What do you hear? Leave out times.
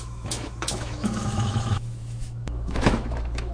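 Water running from a bathroom sink faucet, with a run of sharp knocks and clunks as the faucet is worked, over a steady low hum.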